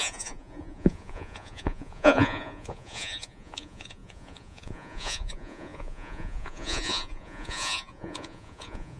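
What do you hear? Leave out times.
Irregular scraping and rubbing of a climber's hands, boots and gear against rock close to the microphone.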